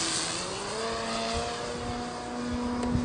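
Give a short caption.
Brushless electric motor and 15×8 APC propeller of a model Extra 300 aerobatic plane flying overhead: a droning hum that sags slightly in pitch.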